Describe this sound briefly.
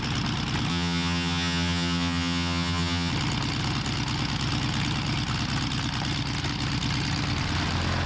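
Light-aircraft piston engines and propellers running at low power on the ground, idling and taxiing.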